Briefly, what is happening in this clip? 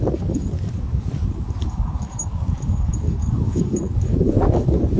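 Low rumble of wind buffeting a handheld phone's microphone during a dog walk.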